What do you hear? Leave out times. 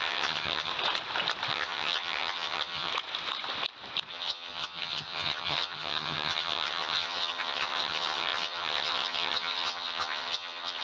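Crowd applauding without a break, with one person clapping close by.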